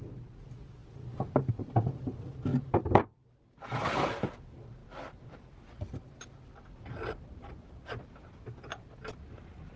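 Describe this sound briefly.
Workshop handling noises: knocks and clicks of small metal parts being handled on a wooden workbench and set into a bench vise.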